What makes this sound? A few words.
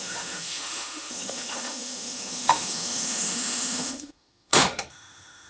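water tap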